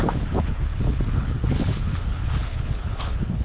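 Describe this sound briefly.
Wind buffeting the microphone in uneven gusts, with irregular footsteps and rustling underfoot.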